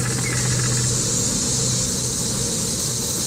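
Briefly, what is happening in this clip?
Steady high-pitched drone of insects in the creekside trees, over a low steady hum.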